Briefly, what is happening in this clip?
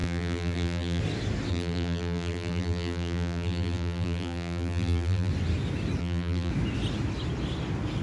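Steady low rumble of road traffic.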